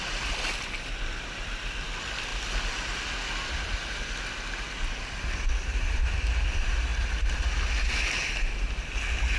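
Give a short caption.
Wind buffeting the camera's microphone in a gusty low rumble, over the steady wash of small waves lapping at the shoreline.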